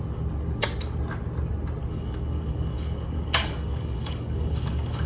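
A few light handling clicks over a steady low hum: a sharp click about half a second in and a louder one a little past the middle.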